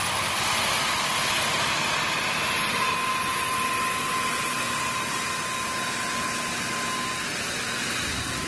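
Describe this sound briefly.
Versatile DT620 track tractor's diesel engine running steadily under load while pulling a planter, mixed with a thin high whine of drone propellers.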